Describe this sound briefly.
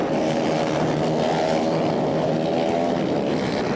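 A pack of 150 cc racing karts running hard, several small engines overlapping and wavering up and down in pitch as they accelerate and lift through the corners.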